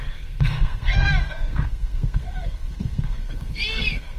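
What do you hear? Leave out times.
A small child's high-pitched squeals while playing.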